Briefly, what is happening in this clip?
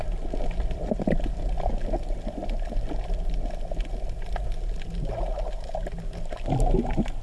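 Muffled water sloshing and bubbling around a camera held underwater or at the surface while snorkeling, with scattered sharp clicks.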